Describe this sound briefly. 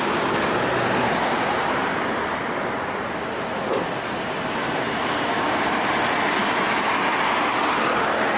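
Airbus A320neo jet airliner landing: a steady engine rush that swells as the aircraft comes in low, and swells again just after touchdown.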